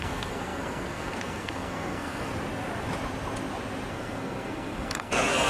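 Steady rail and background traffic noise as an electric train approaches the station. Near the end an abrupt cut to a louder Thameslink Class 700 electric train arriving, with a steady high whine from its motors.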